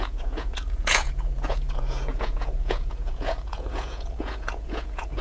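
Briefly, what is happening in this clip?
Crisp fried battered tempeh being bitten and chewed, with many sharp irregular crunches throughout.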